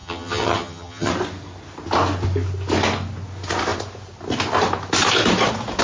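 Footsteps crunching on loose rock and gravel of a mine tunnel floor, irregular steps about one a second, the loudest about five seconds in.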